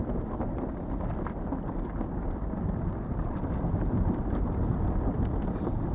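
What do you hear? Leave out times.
Wind buffeting the microphone of a rider on a moving Hiboy S2 Pro electric scooter, mixed with tyre and road noise: a steady, loud low rumble with no let-up.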